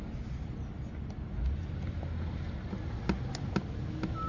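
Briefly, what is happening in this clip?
Steady low outdoor rumble with scattered small clicks and taps as a small open-end wrench and plastic door-panel parts and wiring are handled.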